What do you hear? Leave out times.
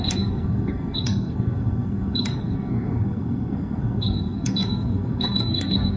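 Instant Pot Ultra control dial beeping as it is turned to set the cooking time. Each dial step gives a short, high, faint beep with a click, and the beeps come in irregular bursts and single steps.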